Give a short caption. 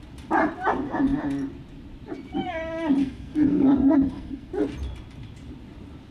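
Great Dane barking off and on.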